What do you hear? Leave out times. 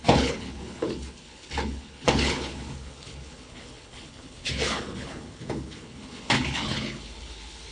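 Pots, dishes and metal utensils knocking and clinking against each other in irregular handling.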